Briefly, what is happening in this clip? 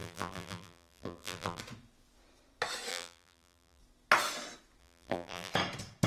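A large kitchen knife chopping fresh coriander on a wooden chopping board in irregular knocks.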